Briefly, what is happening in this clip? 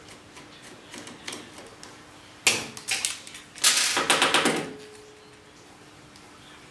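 Clicks, taps and knocks of a screwdriver and plastic parts being handled on a steel workbench while working on an electric wire-rope hoist's wiring box and pendant control.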